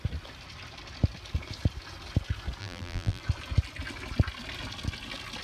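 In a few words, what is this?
fountain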